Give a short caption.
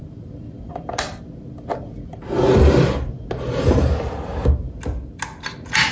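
Handheld embossing label maker being worked by hand: irregular plastic clicks and snaps from its letter dial and squeeze handle, some in quick runs.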